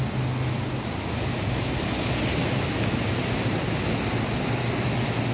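Sea surf washing onto a sandy beach: a steady, even wash of breaking waves, with a constant low hum underneath.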